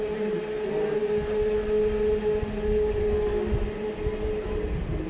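Electric go-kart motor whining steadily at speed, with tyre and chassis rumble underneath. The whine fades near the end.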